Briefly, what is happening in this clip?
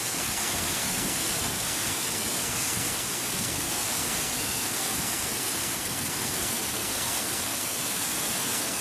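Waterfall plunging into a pool: a loud, steady rush of falling water.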